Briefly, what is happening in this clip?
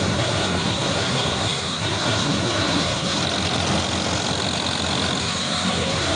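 Swaraj 855 tractor and Vikas 315 combine harvester running steadily, a loud diesel engine and machinery drone.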